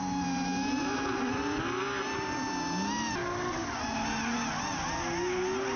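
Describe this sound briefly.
Drift cars' engines revving hard and falling back, with tyres squealing as they slide, mixed with the whine of an FPV racing drone's motors. The pitches keep rising and falling throughout.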